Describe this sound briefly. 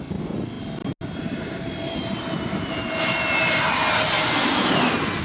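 Airbus A320neo airliner on low final approach, its jet engines running with a rumbling hiss and a whine.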